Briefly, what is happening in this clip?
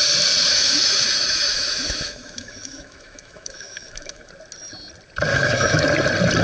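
Scuba diver breathing through a regulator underwater: a slow cycle of hissing inhales through the demand valve and longer, louder rushes of bubbling exhaled air, with quiet pauses between breaths.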